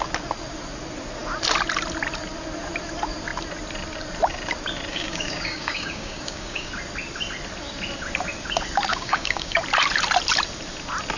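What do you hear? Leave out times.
Steady buzzing of insects, with short splashes of water at intervals as food is washed by hand in a shallow stream.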